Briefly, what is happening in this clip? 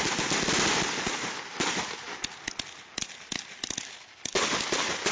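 1.4G consumer fireworks going off: dense, rapid crackling and popping of bursting stars, loud.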